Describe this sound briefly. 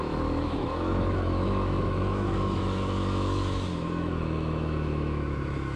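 Kawasaki KLX300 dirt bike's single-cylinder four-stroke engine running under throttle, its pitch rising and falling several times as the rider works the throttle through sand and whoops.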